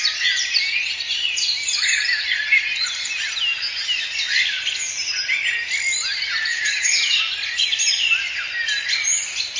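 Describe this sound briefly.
A dense chorus of many small birds chirping and calling at once, high-pitched and overlapping throughout.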